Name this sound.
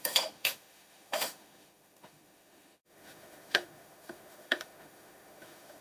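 cooking pan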